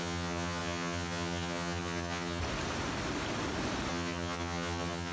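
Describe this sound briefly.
Steady rushing of flowing water from a forest stream, with a few faint ticks.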